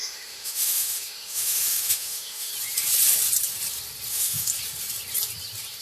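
Dry grass rustling in several soft swells as a tiger pushes through it, with a few faint bird chirps near the start.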